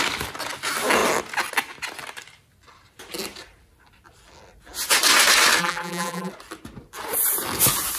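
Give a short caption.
Scissors cutting into rubber balloons and the latex crinkling and tearing, in separate bursts with quiet gaps between them.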